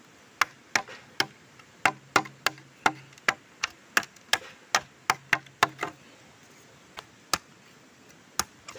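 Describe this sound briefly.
Machete blade chopping into green bamboo over and over, knocking out the node walls inside a split culm.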